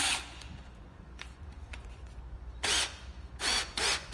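Hitachi 12 V cordless drill's motor running, then stopping just after the start; from about three seconds in, about five short trigger bursts, each spinning up and down quickly, as the 13 mm chuck is worked by hand.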